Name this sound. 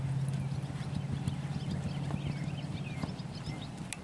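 horse hooves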